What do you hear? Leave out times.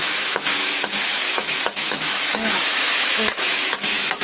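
Onion, garlic and tomato sizzling in hot oil in a metal wok.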